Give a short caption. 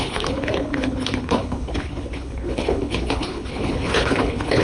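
Desi ghee melting in a heated iron kadhai, sizzling with small irregular crackles and pops.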